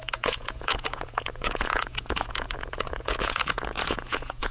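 Close handling noise: rustling and many irregular sharp clicks as a hand-held camera is moved right up against a soccer shoe, with the loudest knock near the end.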